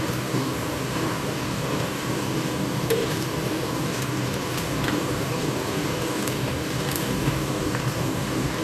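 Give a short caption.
Chicken wings frying in hot oil in a skillet, a steady sizzle, with a few sharp clicks of a metal kitchen utensil against the pan.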